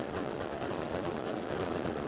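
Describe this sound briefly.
Fireworks display.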